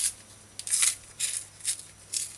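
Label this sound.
knife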